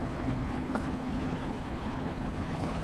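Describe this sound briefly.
Road traffic in a city street: a steady traffic hum.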